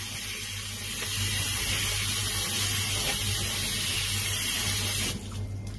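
Tap water running into a stainless-steel sink as soapy hands are rinsed under the stream, a steady splashing hiss that cuts off suddenly near the end.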